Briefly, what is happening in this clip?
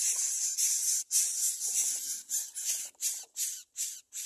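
Greater coucal nestlings hissing in harsh, repeated bursts.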